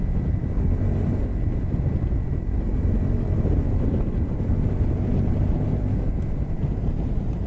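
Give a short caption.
Bajaj Pulsar NS160's single-cylinder engine running steadily while riding at cruising speed, heard from the rider's seat with wind rumble on the microphone.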